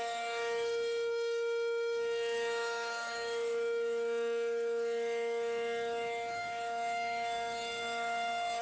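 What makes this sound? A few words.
warning siren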